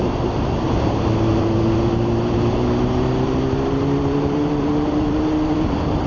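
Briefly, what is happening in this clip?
Sport motorcycle engine running at speed, its pitch falling and rising with the throttle through the bends, over a steady rushing noise.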